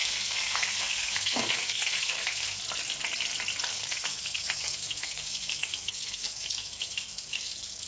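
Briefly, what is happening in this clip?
Besan-coated potato patties (aloo tikki) sizzling and crackling as they shallow-fry in hot ghee in a wok.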